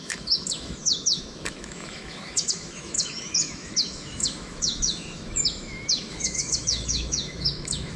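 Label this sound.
birds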